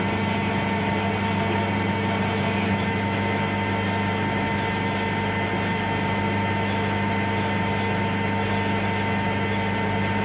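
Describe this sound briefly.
Metal lathe running steadily, its motor and drive giving a constant hum with a faint whine, as the tool turns a chamfer on a small brass workpiece.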